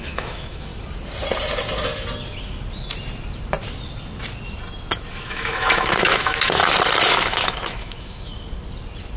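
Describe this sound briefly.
Lumps of charcoal tipped into a brick grill pit.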